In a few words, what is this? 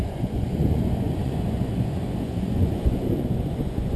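wind noise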